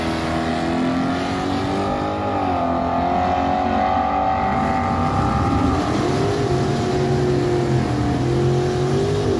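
A 1972 Chevy Nova's 496 cubic inch big-block V8 launching hard off the drag-strip starting line and running at full throttle as it pulls away. Its pitch drops and climbs again around two and a half and five and a half seconds in as it shifts gears.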